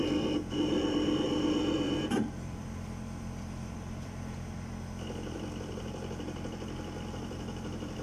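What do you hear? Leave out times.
Sirona inLab MC XL dental milling unit's motors running during its automatic calibration.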